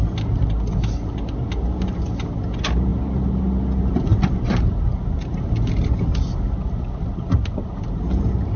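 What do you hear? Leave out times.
Car driving on snowy streets, heard from inside the cabin: a steady low rumble of engine and tyres, with scattered clicks and knocks.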